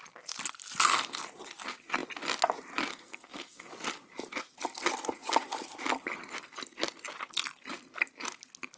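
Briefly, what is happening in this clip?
A person biting into and chewing crunchy food close to the microphone, with many irregular crunches one after another.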